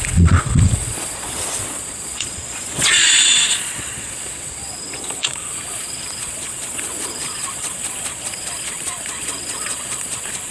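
Handling thumps, then a sharp click and a short whirring swish of about a second, typical of a casting reel's spool paying out line on a cast, followed by another single click. A steady high insect drone runs throughout.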